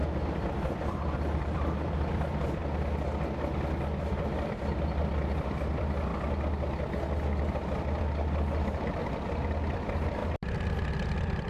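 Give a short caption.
Diesel switcher locomotive's engine running with a steady low drone as it moves slowly along the track.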